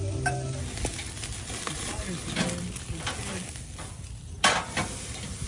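Mushrooms, onion and sausages sizzling over a gas grill's flames, a steady hiss broken by a few sharp clicks, the loudest about four and a half seconds in.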